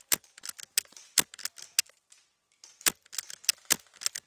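Airsoft guns firing: an uneven string of sharp snapping shots, several a second, some loud and close and others fainter. The shots stop briefly a little past two seconds in.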